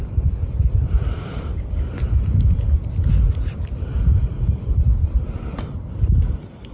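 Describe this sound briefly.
Fingertips tapping and rubbing on a Shakespeare spinning reel's body and spool: a scatter of soft clicks and short scratchy rubs over a low, irregular rumble.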